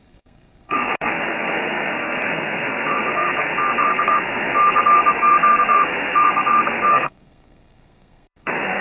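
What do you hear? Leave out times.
Shortwave receiver audio on the 15-metre band: steady band hiss with a weak Morse code (CW) signal keyed on and off as a single mid-pitched tone.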